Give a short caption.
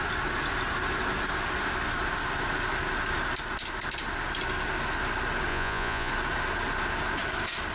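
Steady running noise of a moving vehicle heard from inside, a low rumble with a constant hiss.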